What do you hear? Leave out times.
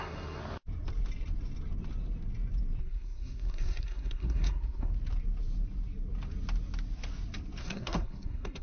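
1996 Ford F-150's 4.9-litre straight-six engine running steadily with an even hum.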